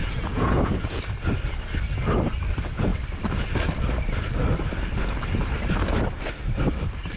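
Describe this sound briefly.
A mountain bike riding down a rough trail: a steady rumble of tyres on dirt and stones, with frequent knocks and rattles from the bike.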